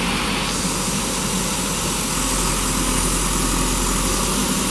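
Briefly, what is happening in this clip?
JCB backhoe loader's diesel engine running steadily at a low, even speed.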